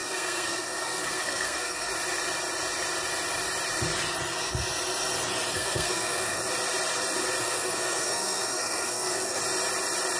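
Steady hiss of a small gas soldering torch's blue flame, playing on a silver ring's shank to flow solder into it. There are a few faint light knocks around the middle.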